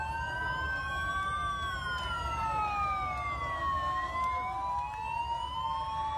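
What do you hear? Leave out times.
Several escort vehicle sirens wailing at once, slow rising-and-falling sweeps out of step with one another, over a steady low rumble.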